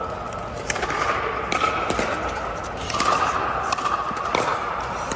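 Pickleball rally: a series of sharp pops, roughly one a second, as paddles hit the plastic ball, over steady background noise.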